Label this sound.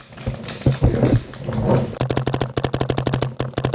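paintball marker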